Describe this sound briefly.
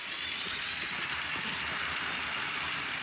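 Märklin HO-scale model freight train, a BR 53 articulated steam locomotive pulling a long string of metal ore and hopper cars, running on Märklin M-track.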